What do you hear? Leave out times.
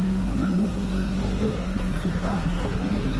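Honda CBR1000RR's inline-four engine running steadily at low revs on light throttle while the bike rolls slowly.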